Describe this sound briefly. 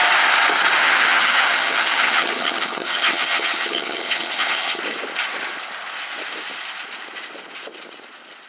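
John Deere tractor running while towing a Claas twin-rotor hay rake, the rotor tine arms rattling and clicking as they turn.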